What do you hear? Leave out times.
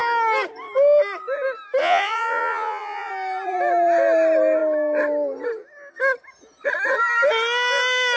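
Greenland sled dogs howling together in a loud, overlapping din, the pack's excitement at getting-ready time before a run.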